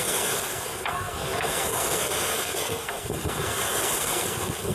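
Water rushing and splashing along the hull of a sailboat under sail, rising and falling in waves, with wind buffeting the microphone. A couple of short, sharp clicks sound about a second in.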